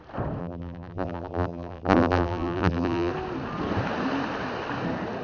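A cow plunges off a bamboo ramp into river water with a big sudden splash a little over one and a half seconds in, followed by a loud, continuing rush of churned water, with voices calling over it.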